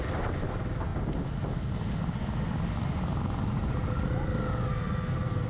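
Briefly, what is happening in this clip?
Motorcycle engine running steadily while riding, mixed with wind rumbling on the microphone.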